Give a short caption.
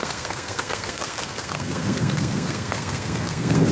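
Steady rain falling, an even hiss dotted with many small drop hits.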